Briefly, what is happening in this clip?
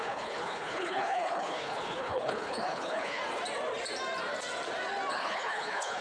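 Crowd voices in a gymnasium, with a basketball being dribbled on the hardwood court during live play, all echoing in the large hall.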